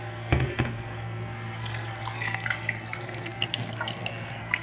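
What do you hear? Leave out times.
Kitchen tap running into a steel sink as salted vegetable strips are rinsed under it.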